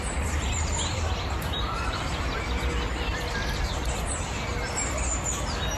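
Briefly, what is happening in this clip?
Park ambience: small songbirds chirping on and off over a steady low rumble.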